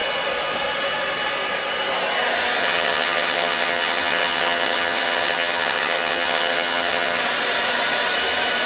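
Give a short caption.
Handheld hair dryer blowing steadily.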